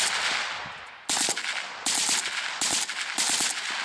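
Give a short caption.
Full-auto bursts from an AK-pattern rifle fired through an oil-filter suppressor (econo can). There are about six bursts.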